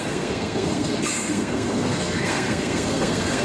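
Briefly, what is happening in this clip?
Double-stack intermodal container well cars rolling past close by: a steady rumble and clatter of steel wheels on rail, with short high wheel squeals coming and going.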